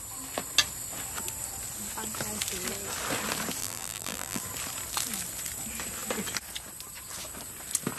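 Crusty baguettes being handled and pulled open, the crust giving scattered short crackles and clicks, under soft low voices and a steady high-pitched hiss.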